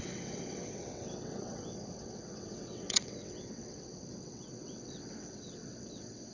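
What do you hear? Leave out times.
Steady high-pitched insect chorus.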